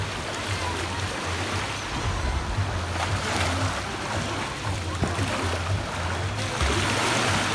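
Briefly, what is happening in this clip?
Small waves of a calm sea lapping and washing at the shore.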